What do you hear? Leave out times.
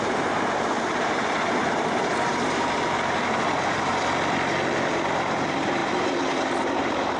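Mil Mi-26 heavy transport helicopter running at high power, its twin turboshaft engines and eight-blade main rotor making a loud, dense, steady noise.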